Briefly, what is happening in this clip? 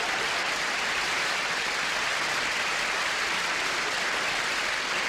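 Studio audience applauding steadily after a comedy punchline.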